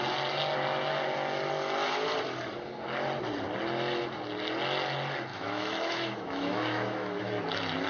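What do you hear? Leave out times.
Dirt late model race car's V8 engine on hot laps around a clay oval.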